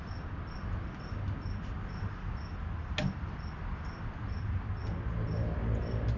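A cricket chirping steadily, about two and a half short high chirps a second, over a low steady hum. There is a single sharp click about three seconds in, and the sound cuts out for a moment near the end.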